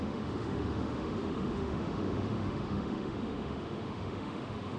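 A fan running steadily, giving an even rushing noise.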